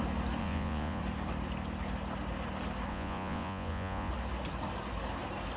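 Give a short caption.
Water gushing out of a concrete culvert pipe and churning the channel below, a steady rushing with a low hum underneath.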